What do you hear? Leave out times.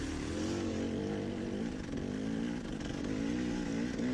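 Dirt bike engines revving and running off-road.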